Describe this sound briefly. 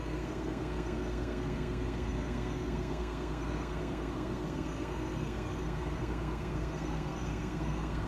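Steady mechanical hum with a few constant tones from a powered-up DMG Gildemeister NEF 400 CNC lathe, with no axis or turret movement heard.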